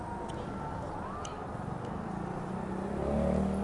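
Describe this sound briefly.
Steady low rumble of street traffic, with faint distant voices mixed in.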